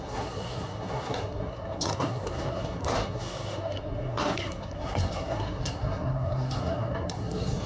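Eating by hand: fingers mixing rice with banana flower curry on a ceramic plate, and chewing, giving soft squishy sounds with three sharp clicks near the middle, over a low steady hum.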